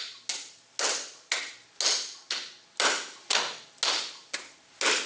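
Two people doing a partner clapping pattern: their own hand claps alternating with pats and taps on each other's hands, in a steady beat of about two strikes a second, some strikes louder than others.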